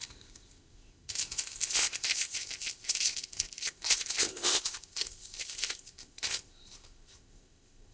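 Wrapper of a 2021 Bowman Baseball Jumbo trading-card pack being torn open and crinkled by hand: a run of crackling tears starting about a second in and stopping near the end, about five seconds long.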